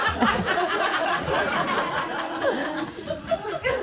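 Audience laughing and chuckling after a punchline, gradually dying down.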